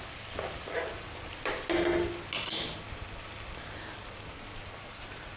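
Onions, celery and crushed tomatoes frying in oil in a pan, a steady soft crackling sizzle, with a few short scrapes and knocks of a wooden spoon stirring about one and a half to two and a half seconds in.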